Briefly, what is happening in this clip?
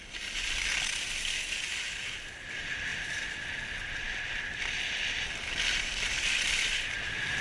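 Skis hissing and scraping over groomed, packed snow on a downhill run, rising and falling in waves as the skier turns.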